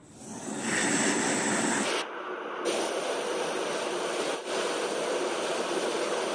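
Handheld gas blowtorch burning with a steady hiss as its flame heats the tip of a spring-steel chisel blank to red heat for hardening. The hiss starts about half a second in and dips briefly a little after two seconds.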